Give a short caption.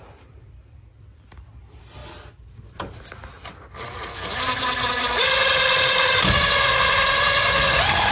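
Cordless drill driving a self-tapping screw into an aluminum strip.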